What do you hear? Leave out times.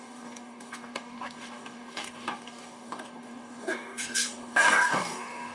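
A spoon clicking and scraping against a plastic mixing bowl as pineapple chunks in syrup are stirred.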